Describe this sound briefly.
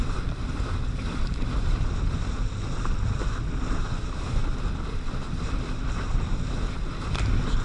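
Steady wind buffeting the microphone of an action camera worn by a kneeboarder, over the rush and splash of water beneath a board being towed at speed through a boat's wake.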